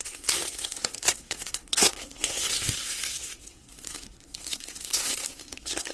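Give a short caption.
Foil trading-card pack wrappers crinkling and tearing open in irregular bursts as stacks of cards are handled.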